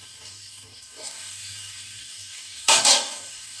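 Tomato and onion masala frying in oil in a steel kadhai, a steady sizzle as the tomatoes cook down and the oil begins to separate. About three seconds in comes one loud short metal clank.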